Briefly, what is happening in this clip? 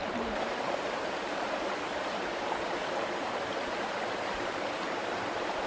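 Mountain stream running into a rock pool: a steady rush of water.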